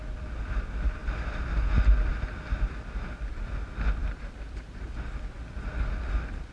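Wind buffeting the microphone in gusts, with a few soft footsteps on low, springy heath vegetation.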